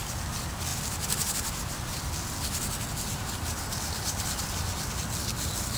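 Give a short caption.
Dry broom sedge grass being rubbed, twisted and rolled between the hands to buff it into fine tinder fibres: a continuous scratchy rustle with fine crackling. A low rumble sits underneath.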